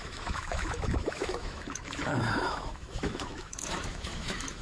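Hooked striped bass splashing at the surface beside a kayak, water sloshing against the hull, with a louder surge a little past halfway and a few light clicks of tackle.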